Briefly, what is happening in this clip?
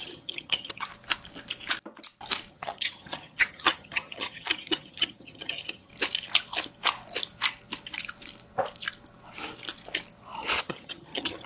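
Close-miked eating of Chapagetti black-bean noodles with green onion kimchi.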